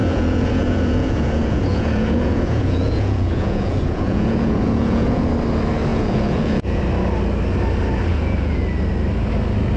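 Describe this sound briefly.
Quad bike engine running under way, its note rising and falling with the throttle.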